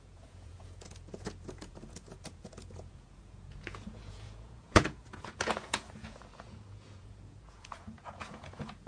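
HP Compaq 15 laptop being handled and moved: scattered clicks and rustles of the plastic case, with one sharp knock about halfway through as the lid is shut, then more clicks as it is lifted.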